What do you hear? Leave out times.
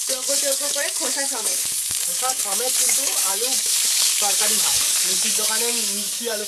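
Cubed potatoes sizzling in hot mustard oil in a wok, stirred with a metal spatula.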